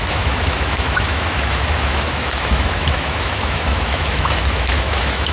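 Water pattering and dripping steadily, with scattered small drips and a low rumble underneath.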